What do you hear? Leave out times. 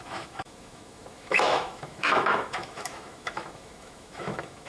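Hard plastic clicking, knocking and scraping as a clipped plastic Honda CRX center-console piece is worked apart by hand and with a screwdriver. The knocks come irregularly.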